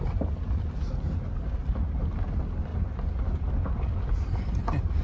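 Dodge Grand Caravan minivan rolling slowly over a gravel track: a steady low rumble of engine and tyres, with wind noise on the microphone.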